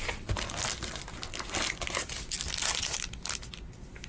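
Panini Elite Draft Picks trading-card pack wrappers crinkling as the packs are pulled out of the opened box and handled: an irregular run of crinkles and crackles that thins out near the end.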